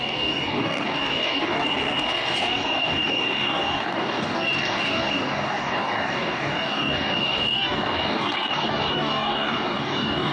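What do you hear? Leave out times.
A helicopter flying.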